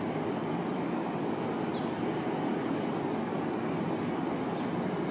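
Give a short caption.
Steady background noise, an even low rumble that holds at one level throughout.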